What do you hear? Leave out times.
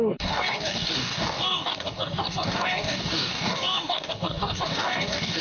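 A small four-wheeler's engine running with a steady low hum under raised voices.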